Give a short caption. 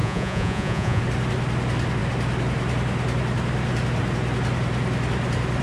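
Old Frick sawmill running steadily, its large circular head saw spinning free without cutting, a constant machine hum at an even level.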